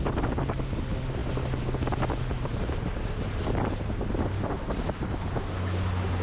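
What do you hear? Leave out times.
Small fishing boat's motor running steadily under way, with wind buffeting the microphone and water rushing along the hull.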